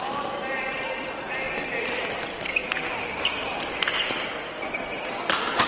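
Echoing badminton-hall sound: sneaker squeaks on the court floor, sharp clicks of rackets hitting shuttlecocks, and voices, with the sharpest hit near the end.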